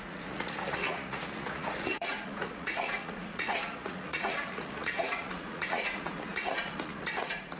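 Long-handled metal ladle scraping and knocking against a large metal kadhai in irregular clinks and scrapes as thick, finished kalakand is scooped out of the pan into boxes to set. A low steady hum runs underneath.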